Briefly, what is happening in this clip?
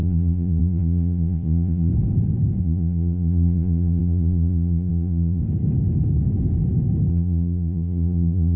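Jet airliner's cabin noise during the takeoff run and lift-off: engines at takeoff thrust and runway rumble, heard from a window seat as a loud, steady low rumble with a faint steady hum above it.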